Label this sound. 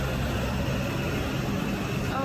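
rumble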